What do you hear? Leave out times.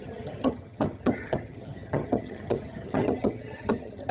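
Large curved fish knife chopping through barracuda head and bone pieces onto a wooden cutting table.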